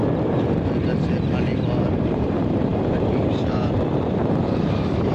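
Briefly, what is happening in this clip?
Strong wind buffeting a phone microphone while travelling along an open road: a loud, steady rumble with no break.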